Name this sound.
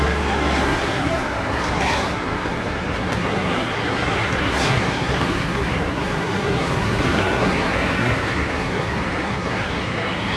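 traffic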